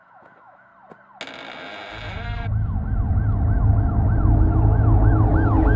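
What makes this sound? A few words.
siren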